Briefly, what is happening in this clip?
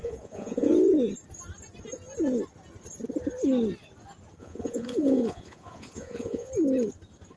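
Domestic pigeons cooing.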